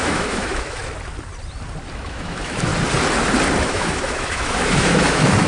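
Sea surf washing onto a beach: a steady rushing noise that swells and eases in slow surges.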